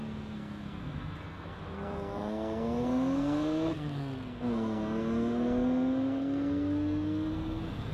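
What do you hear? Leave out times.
Several performance cars accelerating hard away, one after another, among them a BMW E36 coupe and a Porsche 911 Turbo.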